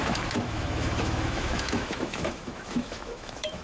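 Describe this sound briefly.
A car door opening and a long metal catch pole being pulled out of the car, with a series of knocks and clanks.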